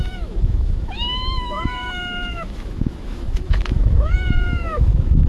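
Young tabby-and-white kittens meowing to be fed: a few drawn-out meows, two of them overlapping about a second in and another near the end. A low rustle is underneath, loudest near the end.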